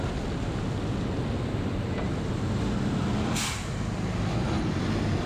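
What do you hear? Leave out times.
Busy city street traffic: vehicles running past on wet road.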